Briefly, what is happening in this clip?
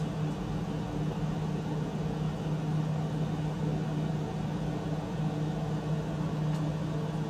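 Small circulation pump running with a steady hum, water churning through its tubing into the tank, with a few faint clicks or pops scattered through.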